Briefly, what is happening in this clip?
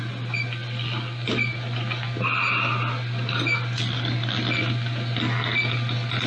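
Scattered light clicks from hands working a plastic water valve on PVC piping, over a steady low hum.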